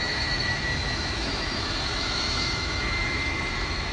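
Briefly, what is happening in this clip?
Boeing 757 freighter's jet engines running as it rolls along the runway.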